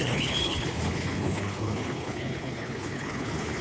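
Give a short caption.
City street traffic dominated by buses: bus engines running as a steady low rumble as buses and cars pass along a busy avenue.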